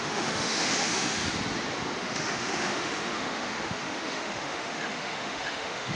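Surf breaking and washing up a sandy beach, a steady hiss of waves that swells about half a second in. Wind buffets the microphone near the end.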